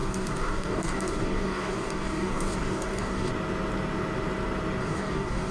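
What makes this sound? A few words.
handling wires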